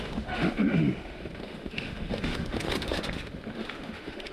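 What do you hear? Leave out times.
Mountain bike rolling fast down a dirt singletrack: tyres rumbling and crunching over dirt, roots and rocks, with the bike's chain and frame rattling over the bumps.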